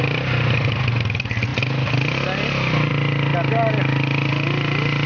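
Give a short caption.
Motorcycle engine running steadily under way, heard from on the bike.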